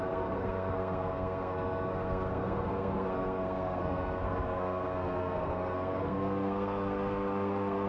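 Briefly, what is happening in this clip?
Jet boat engine running steadily under way, with wind buffeting the microphone.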